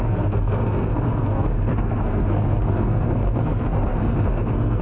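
Steady car driving noise, engine and road rumble, a low drone under an even hiss with no impacts.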